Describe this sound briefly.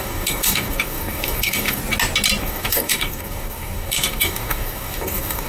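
Scattered light metallic clicks and clinks of a wrench and wiring connectors being worked loose at an alternator.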